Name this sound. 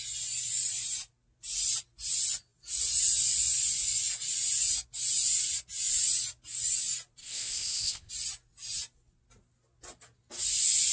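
spray can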